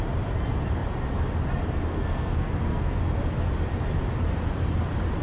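Steady low rumble with a hiss over it: the ambient noise of a large train-station concourse.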